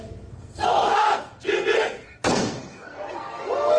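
A squad of soldiers shouting a drill cry in unison, in two loud bursts, followed by one sharp impact during a rifle drill. Near the end the crowd begins cheering.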